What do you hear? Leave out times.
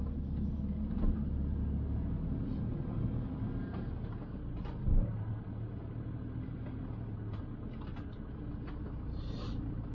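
Motorhome on the move: a steady low rumble.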